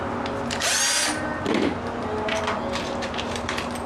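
Compact Milwaukee cordless drill run briefly, a short whine lasting about half a second, followed a moment later by a sharp click.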